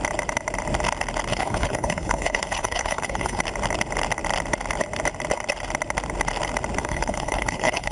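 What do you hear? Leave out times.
Steady wind rush and road noise on a handlebar-mounted camera of a road bike riding at speed, with a steady hum running through it.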